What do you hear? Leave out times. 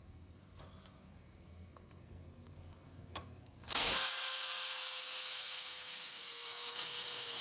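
Cordless drill, powered by a homemade 24-volt battery pack, runs briefly and stops. A long lull follows with insects chirping steadily and a few handling clicks.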